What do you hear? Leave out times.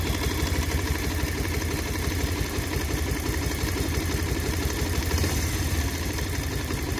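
Bajaj Pulsar 150's air-cooled single-cylinder engine running at a steady idle, with no revving; the owner presents its sound as an engine problem.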